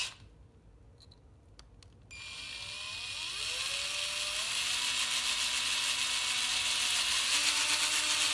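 Power drill boring a hole into a wooden lure body with a long thin bit. A short burst comes near the start. About two seconds in, the drill spins up with a rising whine, runs steadily for several seconds and stops. A click and another short burst come near the end.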